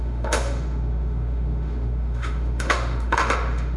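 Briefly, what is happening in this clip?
A few sharp clicks and knocks of hard plastic food-processor parts being handled and fitted together.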